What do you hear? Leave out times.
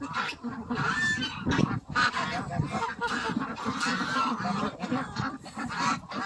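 Continuous clamour of a mixed farmyard flock at feeding time: many domestic ducks quacking and chattering as they feed, with geese honking among them.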